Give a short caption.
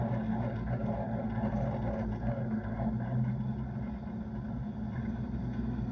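Vintage race car's engine running steadily at low revs, heard from inside the open cockpit while the car rolls slowly at paddock speed.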